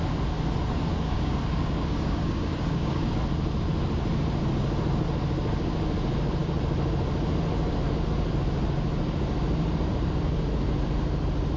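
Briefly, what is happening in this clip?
Helicopter engine and rotor noise, a loud steady drone that does not change.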